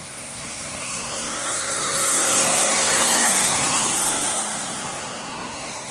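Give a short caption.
Electric ducted fan of a radio-controlled jet model (FMS 64 mm, 11-blade fan) running at flying speed.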